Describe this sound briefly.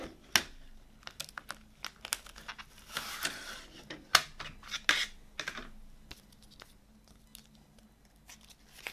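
Paper rustling and crinkling in uneven bursts as a folded CD insert is pulled out of its plastic jewel case and opened out into a poster, with sharp clicks and taps from handling the case.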